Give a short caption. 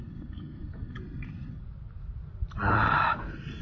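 A person chewing food with small wet mouth clicks.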